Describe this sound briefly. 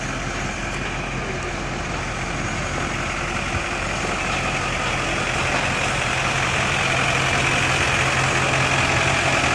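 Kodiak 4500 motorhome's truck engine idling steadily, growing gradually louder.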